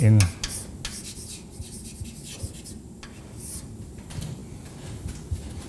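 Chalk scratching on a blackboard in a run of short, irregular strokes as someone writes.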